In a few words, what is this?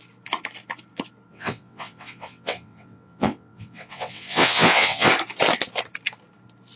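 card pack wrapper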